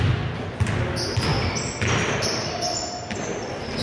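Basketball dribbled on a hardwood gym floor: four hard bounces, roughly two-thirds of a second apart, in the first two seconds.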